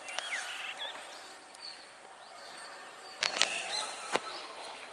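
Birds chirping in short scattered calls over quiet outdoor ambience, with a few sharp clicks and rustles about three and a half to four and a half seconds in.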